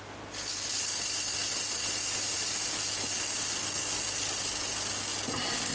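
Small electric motor of a model locomotive running slowly on a low voltage (about 2.8 volts), a steady high-pitched whirring hiss that starts about half a second in.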